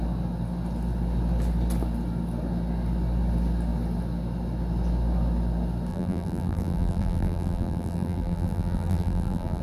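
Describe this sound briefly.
Close-miked chewing and mouth sounds of eating fried chicken and rice, with scattered sharp clicks, over a steady low hum.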